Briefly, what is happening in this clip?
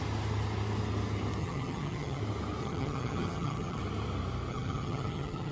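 Tractor's diesel engine running steadily under load while it pulls a rotavator through a flooded, muddy field.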